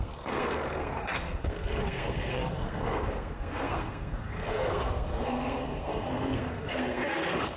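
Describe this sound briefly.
Hardtail mountain bike dropping into a concrete skatepark ramp and riding on: tyres rolling and rumbling over the hard concrete, with three sharp knocks from the wheels hitting the ramp.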